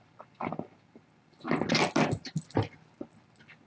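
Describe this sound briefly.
Kittens scuffling about in play, with short bursts of rustling and scratching.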